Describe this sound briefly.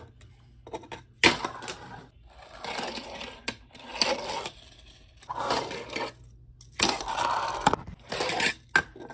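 Tech Deck fingerboard ridden on a plastic vert wall ramp: repeated short runs of its small wheels rolling and scraping over the ramp, with sharp clacks as the board lands and hits the ramp and rail.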